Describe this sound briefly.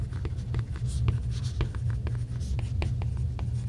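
Apple Pencil tip writing on an iPad Pro covered with a Paperlike matte screen protector: a faint paper-like scratching of handwriting strokes with many small ticks as the tip touches down. A steady low hum runs underneath.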